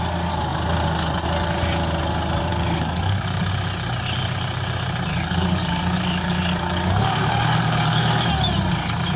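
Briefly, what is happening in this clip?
Kubota M6040SU tractor's four-cylinder diesel engine running under load as it pulls a disc plough through the soil.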